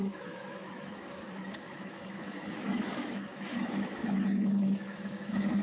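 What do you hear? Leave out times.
Wood lathe running with a steady hum.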